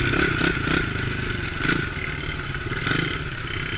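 Yamaha TT-R110 dirt bike's small single-cylinder four-stroke engine running at low revs after the throttle is eased off, its note wavering up and down, with the bike rattling as it rolls over bumpy grass.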